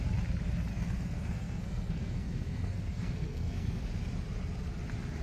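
Low, steady rumble of motorcycle and trike engines passing at walking pace in a line. There is a short rising tone near the end.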